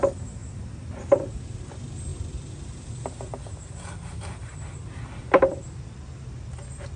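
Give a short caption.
Cleaver knocking and tapping on a plastic cutting board as pieces of stingray are cut, a handful of scattered knocks with the loudest one late on, over a steady low hum.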